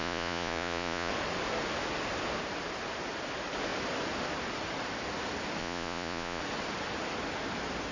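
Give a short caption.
Steady rushing noise of wind and sea waves, its texture shifting abruptly a few times.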